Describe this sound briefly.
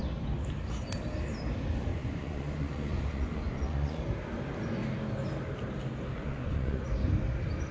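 Steady low rumble of street traffic, with faint, quick clicks of a cat chewing chunks of wet food close by.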